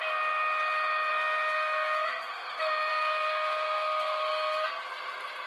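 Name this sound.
model train horn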